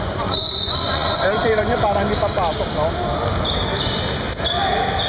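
A basketball bouncing on a hardwood gym floor during play, with players' voices and a few short, high sneaker squeaks.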